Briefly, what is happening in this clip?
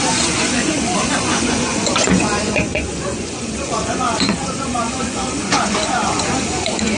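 Chili and shrimp-paste sauce sizzling in hot oil in a large wok while a wooden spatula stirs and scrapes it, with scattered sharp clicks and taps from the utensils against the pan, bunched in short runs.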